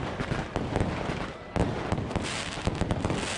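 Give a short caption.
Strings of firecrackers going off continuously: dense, rapid cracks and pops with no let-up.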